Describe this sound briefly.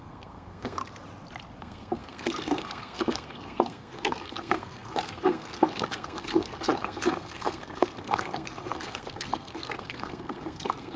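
A hand stirring diluted car wash concentrate in a plastic bucket to mix it and work up suds.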